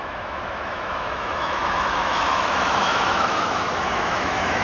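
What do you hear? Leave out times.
Amtrak Acela Express high-speed trainset passing through the station at speed.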